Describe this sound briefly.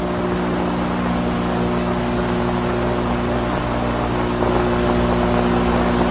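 Steady electrical mains hum with hiss from an old film soundtrack, with no distinct aircraft sound.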